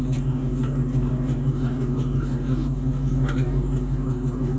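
Steady low mechanical hum with a slight regular pulse, like an idling engine or motor, with a few faint clicks.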